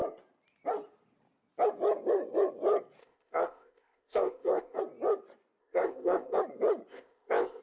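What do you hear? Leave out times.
A dog barking in quick runs of several sharp barks, with short pauses between the runs.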